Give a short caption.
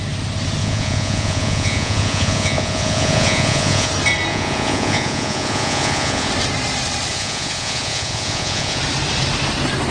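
Canadian National diesel freight train approaching and passing.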